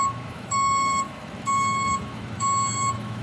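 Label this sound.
garbage truck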